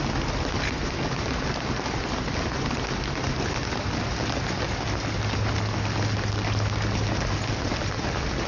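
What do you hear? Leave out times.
Steady rain falling on potted plants and a wet concrete terrace floor: an even hiss dotted with many small drop taps.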